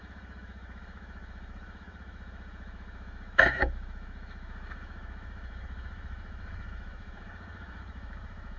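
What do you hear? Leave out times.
ATV engine idling.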